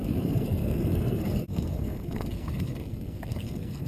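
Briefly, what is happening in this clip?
Mountain bike descending a wet dirt trail: a steady rumble of tyres and wind on the microphone, with scattered clicks and rattles from the bike.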